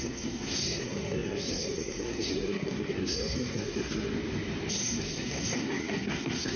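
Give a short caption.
Double-deck electric passenger train passing through the station without stopping: steady rumble of wheels on rail, with rhythmic clatter over rail joints and short high-pitched wheel squeals.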